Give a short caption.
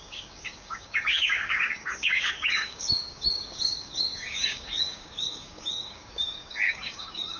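Birds calling.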